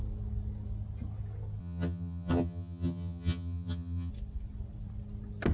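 Wooden shed door being opened and shut: several light knocks and clicks as it swings open and someone steps through, then one loud bang near the end as it is pulled closed. A steady low hum runs underneath.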